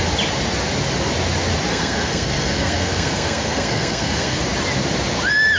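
Steady rushing noise of falling water from a waterfall, with a short high-pitched cry near the end.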